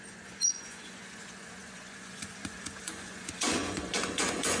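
Commercial oven running with a steady low hum, a small metallic click about a second in. Near the end comes a louder stretch of clattering and hiss as the oven is opened on the roasting pork shoulders.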